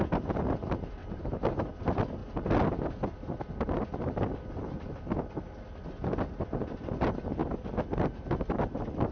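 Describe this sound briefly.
Cab noise of a moving Chicago and North Western SD40-2 diesel-electric locomotive: the steady drone of its EMD V16 two-stroke diesel, with irregular knocks and rattles from the running gear on the track and wind buffeting the microphone.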